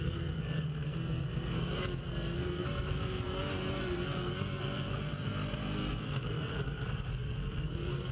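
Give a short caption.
Dirt-track race car's engine running hard at racing speed, heard from inside the cockpit. It is loud and continuous.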